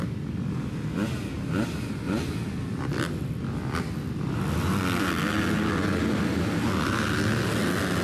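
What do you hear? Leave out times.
Many motocross bikes' engines running together at the starting gate, their revs rising and falling.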